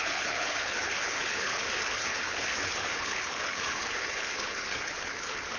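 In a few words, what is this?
crowd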